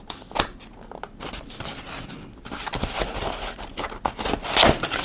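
A small cardboard box being opened by hand: scattered scrapes and taps of cardboard, then one short, loud rip near the end.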